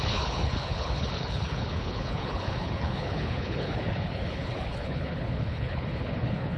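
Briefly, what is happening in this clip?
Jet engine noise of an RAF C-17 Globemaster III's four turbofans at take-off thrust as it climbs away.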